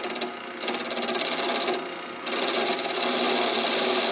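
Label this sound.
wood lathe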